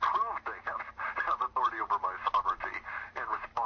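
Speech only: a person talking without pause, thin-sounding as over a radio broadcast, over a faint steady hum.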